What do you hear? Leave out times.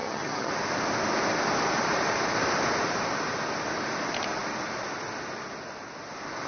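Ocean surf washing in.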